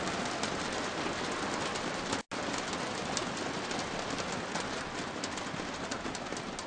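Crowd applauding, a dense steady clatter of many hands clapping. The sound cuts out for a split second twice, about two seconds in and near the end.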